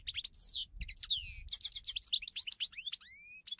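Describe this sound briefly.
European goldfinch singing.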